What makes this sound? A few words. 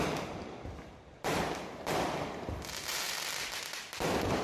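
fireworks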